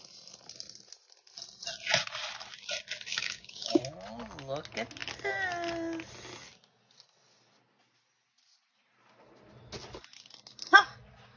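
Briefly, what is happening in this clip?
A paper Priority Mail flat rate envelope being torn open and handled, with crinkling packaging as the contents are pulled out.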